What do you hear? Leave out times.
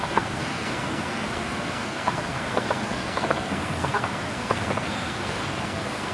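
A duck making short, soft clucking calls, scattered over a steady background hiss, with a few faint high chirps.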